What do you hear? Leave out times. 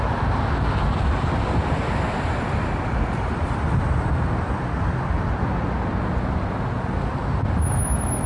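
Road traffic: cars driving through a city intersection, a steady wash of engine and tyre noise that swells and fades as vehicles pass.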